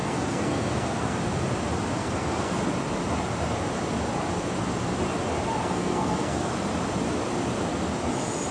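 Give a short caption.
Hong Kong MTR Metro-Cammell M-Train electric multiple unit pulling out of the station and running off into the tunnel, heard through the platform screen doors. Its steady rumble eases off slightly as it goes.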